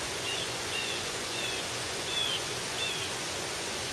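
A bird calling five times, short high calls a little over half a second apart, over a steady faint hiss.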